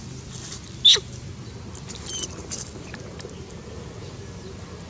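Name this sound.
monkey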